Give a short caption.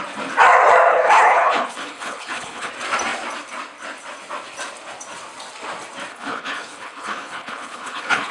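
Excited bull terriers playing.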